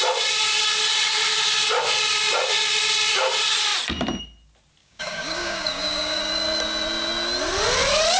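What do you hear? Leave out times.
ImpulseRC Helix racing quadcopter's brushless motors and propellers spinning up to a hover.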